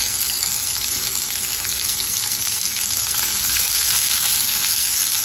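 Sliced onions and green bell pepper sizzling in hot avocado oil in a stainless steel skillet, stirred with a metal fork. The sizzle grows a little louder about three and a half seconds in.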